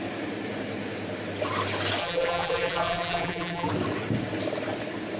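Water splashing and streaming back into a basin as a potted orchid in a clear plastic pot of bark substrate is dipped and lifted out to drain, from about one and a half seconds in for about two seconds; the brief soak only wets the substrate. A single knock follows a little later.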